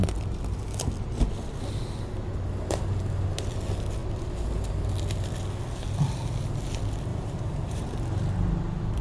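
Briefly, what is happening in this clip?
Plastic bubble wrap being cut and peeled off a knife blade, crinkling and tearing with scattered sharp crackles.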